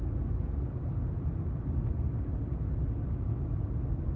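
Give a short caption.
Steady in-cabin drive noise of a car on the road: a low rumble of engine and tyres.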